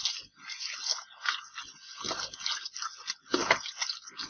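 A hand rubbing butter, sugar and eggs against a glazed earthenware dish, the sugar grains crunching and scraping with each uneven stroke; louder strokes come about two and three and a half seconds in.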